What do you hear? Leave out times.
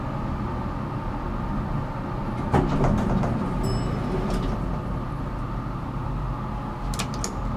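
Otis traction elevator car with its steady running hum.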